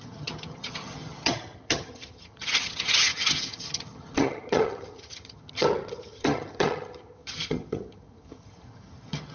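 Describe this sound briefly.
Hammer tacker driving staples through plastic housewrap into OSB sheathing: some fifteen sharp strikes at irregular intervals, with the housewrap crinkling and rustling as it is handled between strikes.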